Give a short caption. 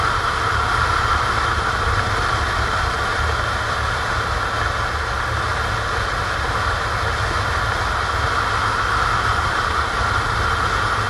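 Motorcycle engine running steadily while riding, under a heavy low rumble of wind and road noise on a bike-mounted camera.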